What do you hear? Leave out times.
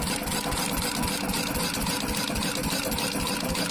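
Single-cylinder Kirloskar diesel engine running slow on a cut fuel lever, its beats fading a little.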